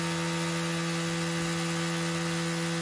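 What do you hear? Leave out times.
Motorcycle engine held at a steady high rev under constant throttle for a timed test run, its pitch unchanging throughout.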